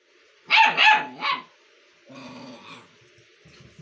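Young puppy barking three times in quick succession, then a quieter growl lasting just under a second.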